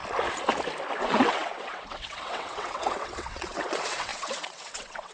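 Water splashing and lapping around a small fishing boat, coming in uneven surges.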